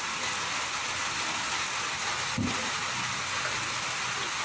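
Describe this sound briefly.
Light rain falling steadily, an even hiss of drizzle on wet ground and water.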